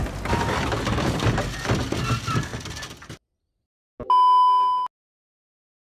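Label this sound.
test tone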